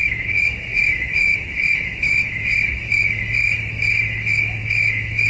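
Cricket chirping in an even, steady rhythm of about two to three chirps a second, over a faint low hum.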